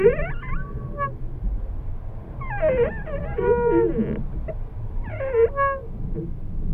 one of my favourite sounds are the sounds trees make in a wind...so one more time: the tree that is cat. contact microphones.
Utenos apskritis, Lietuva, 5 September 2020